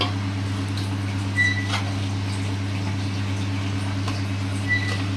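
A steady low electrical hum, with a few faint light clicks and rustles as chopped coriander leaves are dropped by hand into a steel bowl.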